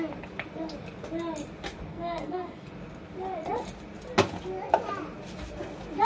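Children's voices talking in the background, with a few sharp clicks and knocks from kitchenware being handled, the loudest about four and a half seconds in.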